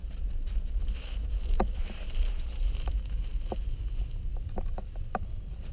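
Bicycle rolling slowly on a paved street with a steady low rumble, and irregular sharp clicks and light rattles from the bike and the leash rig, a few close together near the end.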